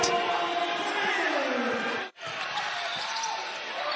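Basketball game sound in an arena after a made shot: the crowd reacting, with a voice sliding down in pitch and the ball bouncing on the hardwood. The sound cuts off abruptly a little past halfway, then quieter game sound picks up again.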